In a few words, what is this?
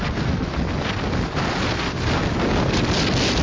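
wind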